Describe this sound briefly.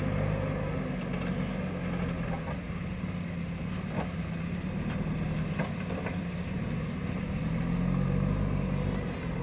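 JCB backhoe loader's diesel engine working hard as the front bucket pushes soil, its pitch stepping up and down with the throttle.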